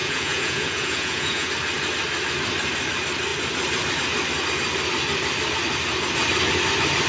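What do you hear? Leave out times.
Steady din of sawmill machinery: conveyor rollers and saws running, with a rattling rumble.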